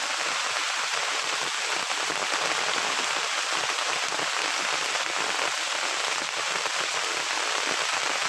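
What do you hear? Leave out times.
Heavy rain falling steadily: a dense, even hiss of countless drops with no letup.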